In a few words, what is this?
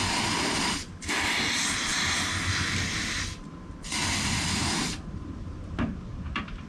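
spray can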